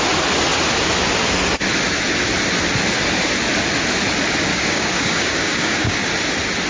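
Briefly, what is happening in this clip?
Steady rush of water cascading over rock ledges in a small waterfall.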